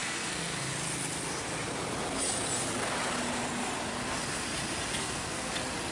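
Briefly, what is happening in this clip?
Steady road-traffic noise from a moving vehicle following an intercity bus: engine rumble and tyre and road hiss.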